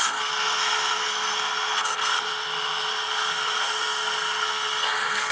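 MAP-Pro gas torch flame hissing steadily, catching suddenly at the start.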